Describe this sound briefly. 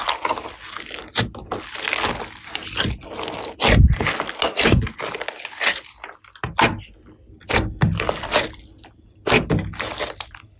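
Slime mixed with glitter and sequins being pressed, stretched and folded by hand, giving many irregular sharp pops and clicks with wet squishing between them.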